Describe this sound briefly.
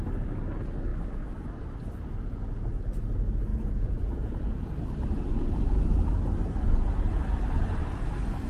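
Street traffic on cobblestones: a city bus and cars driving past at low speed, a steady low rumble throughout.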